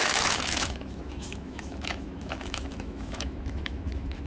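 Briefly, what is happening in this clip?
Plastic snack-bread wrappers crinkling and tearing as they are handled and opened, and the paper sticker sleeves inside peeled apart.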